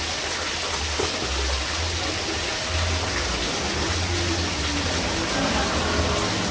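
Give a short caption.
A steady hiss of rushing water, with soft low thuds now and then.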